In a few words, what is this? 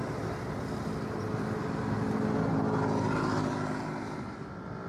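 engine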